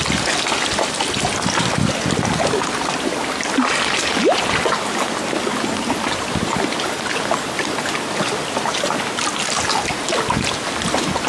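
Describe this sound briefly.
Water trickling and lapping, with many small splashy clicks.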